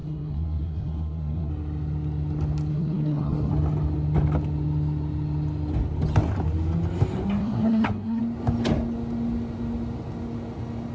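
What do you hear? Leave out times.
Pac-Tech rear-loader garbage truck idling.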